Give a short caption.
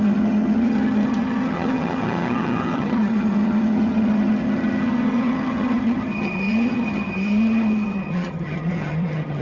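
Citroën Saxo rally car's four-cylinder engine running hard at steady high revs, heard from inside the cabin.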